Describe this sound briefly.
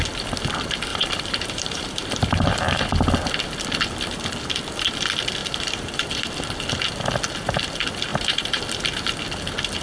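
Underwater ambience over a rocky seabed: a steady faint crackle of scattered clicks, with a few low, muffled thumps.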